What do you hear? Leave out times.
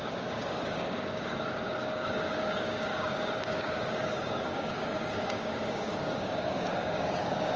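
Steady cabin noise of an Embraer 170 jet taxiing, heard from inside the passenger cabin.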